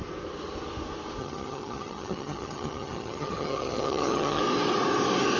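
Small Bauer shop vac motor running with a steady whine, growing louder about three and a half seconds in. Its lid is not seated properly, so the hose is not sucking.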